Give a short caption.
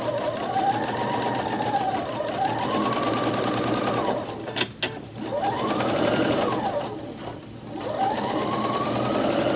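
Noisy domestic sewing machine stitching at a short 2.0 stitch length. Its motor whine speeds up and slows in three runs.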